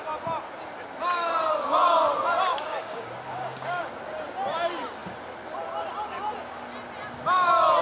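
People shouting and calling out during a rugby league match as play goes on. The loudest bursts of shouting come about a second in and again near the end.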